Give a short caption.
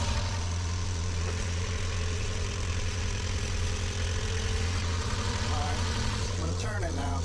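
Hitachi EX75UR-3 mini excavator's diesel engine idling steadily.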